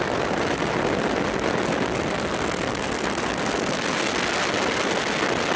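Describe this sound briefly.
Steady rush of wind and road noise from a car travelling at speed, with the side window open.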